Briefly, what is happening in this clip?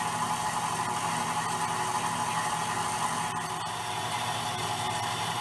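Horizontal metal-cutting bandsaw running steadily, its blade cutting down through a 1.5-inch square bar of mild steel.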